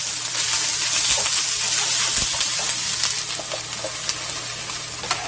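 Chopped okra sizzling as it fries in oil in a pan, stirred with a wooden spatula, with a few light clicks. The sizzle grows quieter near the end as a steel lid goes over the pan.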